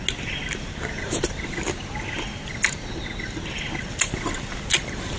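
A few sharp, close mouth clicks and lip smacks from eating a small wild mango, spaced a second or more apart, over a faint outdoor background.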